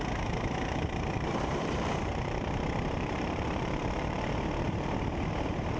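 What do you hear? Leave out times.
Racing kart engine at full race speed, heard onboard. Its pitch rises and falls over and over as the kart brakes for corners and accelerates out of them.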